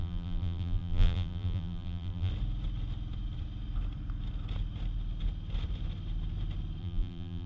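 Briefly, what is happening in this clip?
Harley-Davidson touring motorcycle's V-twin engine running under way, with wind noise at the handlebar camera and a few short sharp noises.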